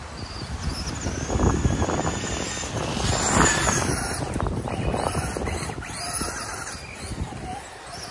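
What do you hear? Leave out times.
Wind on the microphone, with the brushed electric motor of a Traxxas Slash RC truck whining up and down in pitch as the truck accelerates and slows around the track.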